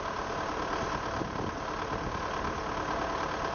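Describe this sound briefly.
Stationary car and truck engines idling, a steady mechanical hum.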